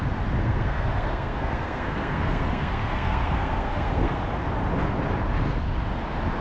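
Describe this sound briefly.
Road noise from a car driving on city streets.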